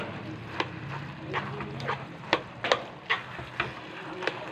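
Sticky rice for biko being stirred in a metal basin: a spoon clicks and knocks against the basin at irregular moments, about ten times, over the soft wet shuffle of the rice.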